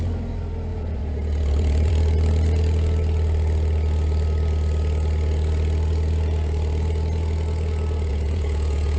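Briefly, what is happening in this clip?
International Harvester TD-6 crawler dozer's engine running under load while pushing snow with its blade.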